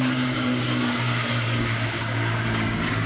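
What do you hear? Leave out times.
Propeller-driven aircraft flying past, its engine note falling slowly in pitch as it goes by.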